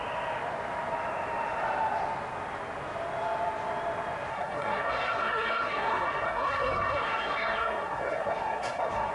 Redland, Bristol, UK - “Clap for Carers”
A social-media inspired event designed to encourage those working to support the elderly or ill during the Covid-19 pandemic in March 2020. Someone suggested that, at 8.00pm on 27th March, everyone should show their appreciation by cheering or clapping from their windows. The suggestion went viral online, and this was the result. This was recorded from a back garden and I think most people were cheering from their front windows, so the sound isn’t as clear as it should be. Recorded on a Zoom H1n.